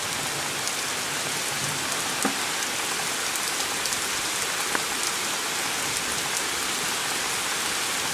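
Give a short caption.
Steady rain from a spring thunderstorm, with a few sharp drops ticking on a surface.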